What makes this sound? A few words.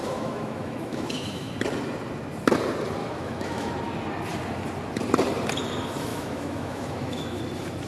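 tennis ball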